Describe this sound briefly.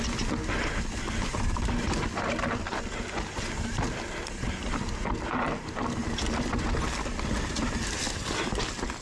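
Mountain bike rolling fast down dirt singletrack: tyres on dirt and leaves, with the bike's frame and drivetrain rattling and knocking over bumps, and wind on the microphone.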